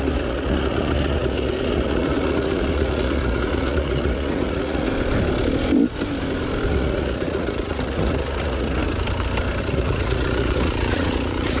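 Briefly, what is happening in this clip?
KTM 300 XC-W two-stroke single-cylinder dirt bike engine running under load on the trail, the throttle working on and off.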